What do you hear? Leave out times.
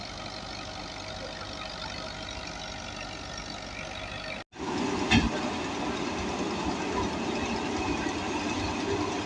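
Diesel tractor engine running steadily.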